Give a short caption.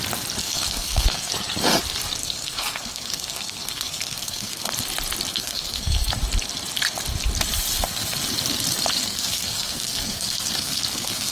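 Sliced onions and green chillies sizzling in hot oil in an iron kadai over a wood fire, with a metal spoon stirring and scraping the pan now and then.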